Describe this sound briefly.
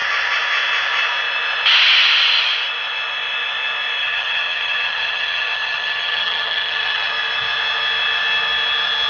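HO-scale Athearn Genesis SD45-2 model diesel locomotive running on the track, giving a steady drone of several held pitches.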